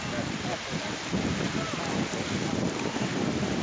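Steady outdoor wind noise with water washing on the shore, and faint voices murmuring in the background.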